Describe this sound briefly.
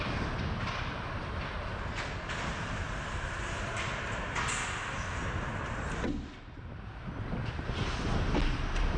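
Ice hockey game in play on the rink: a continuous rumble and hiss with repeated sharp clacks and thuds from sticks, puck and the boards.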